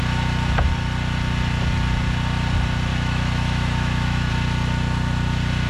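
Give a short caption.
A small engine runs steadily with a pulsing low drone.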